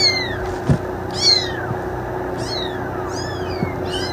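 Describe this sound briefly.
Three-week-old Bengal kittens mewing.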